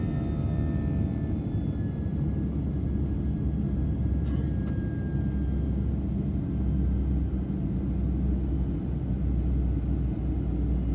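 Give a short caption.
Boeing 737-800 cabin noise heard beside the wing during the climb after takeoff: a steady, loud rumble from the CFM56-7B turbofan engines and airflow.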